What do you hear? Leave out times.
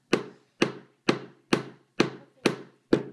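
Hammer driving a nail into a block of scrap lumber.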